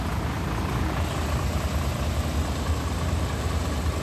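Heavy truck engine idling close by, a steady low running sound without change.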